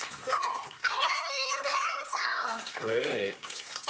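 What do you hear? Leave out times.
Bath water splashing and dripping as a baby is washed by hand in an infant bath seat.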